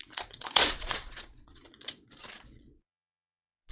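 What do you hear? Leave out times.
Metallic foil trading-card pack wrappers crinkling and tearing as they are opened by hand, in irregular bursts with two brief gaps.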